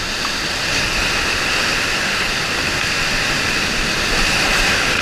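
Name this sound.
river rapid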